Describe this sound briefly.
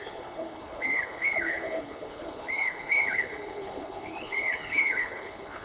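Steady high-pitched drone of insects such as crickets.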